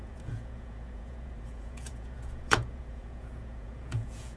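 A trading card is slid into a thin plastic sleeve and set down on a tabletop mat: faint rustles and light taps, with one sharp tap about two and a half seconds in, over a steady low hum.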